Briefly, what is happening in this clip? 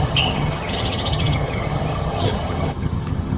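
Rural outdoor ambience.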